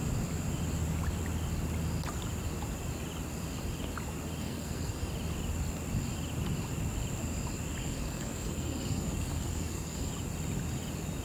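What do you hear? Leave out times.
Shallow river flowing with a low, even rush of water under a steady chorus of summer insects: a constant high buzz and rapid, repeating chirps.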